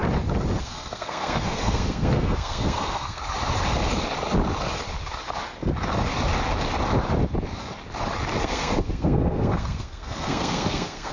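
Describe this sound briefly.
Wind buffeting the microphone at skiing speed, mixed with skis scraping and hissing through soft, chopped spring snow.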